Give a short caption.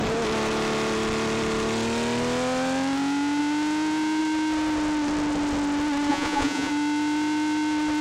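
Honda CBX motorcycle engine heard from an onboard camera while riding.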